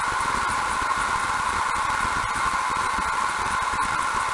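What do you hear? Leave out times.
Steady, even hiss that does not change, heard inside a stationary car.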